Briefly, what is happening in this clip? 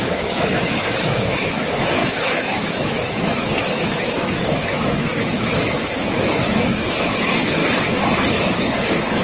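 Fast mountain river rushing over whitewater rapids, a steady loud rush of water, with wind gusting on the microphone.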